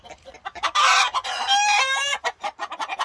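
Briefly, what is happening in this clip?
A flock of hens clucking and calling in excitement.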